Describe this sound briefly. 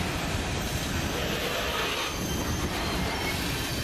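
Loaded freight cars rolling past close by, a dense rattling and clanking of wheels and couplers on the rails.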